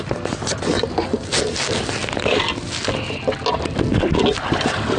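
Close handling noise: padded jacket fabric and gear rubbing and knocking right against the camera microphone, a busy run of rustles, scrapes and sharp clicks while fishing gear is packed up.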